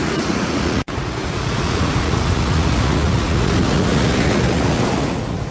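Ocean surf washing onto the beach, with wind buffeting the microphone; the sound drops out for an instant about half a second in.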